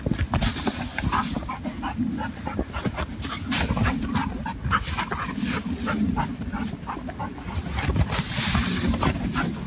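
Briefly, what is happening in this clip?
Dog panting as it tears at and scatters loose hay, with the dry hay rustling and crackling irregularly.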